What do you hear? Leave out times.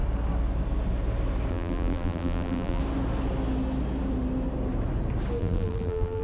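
Heavy diesel trucks, a dump truck and a loaded log truck, passing on a city street with engines running under load, over steady traffic noise.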